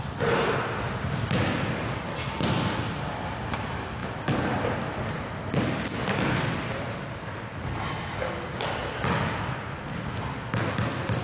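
A basketball bouncing on a hardwood gym floor and hitting the rim during a shooting drill: a series of separate thuds and clangs every second or two, echoing in the gym. A short high squeak comes about six seconds in.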